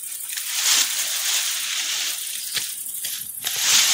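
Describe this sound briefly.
Mint plants rustling as stems are cut and gathered by hand.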